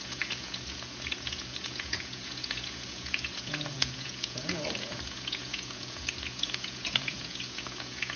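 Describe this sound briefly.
Batter-coated cauliflower florets frying in hot olive oil in a pan: a steady sizzle thick with small crackles and pops.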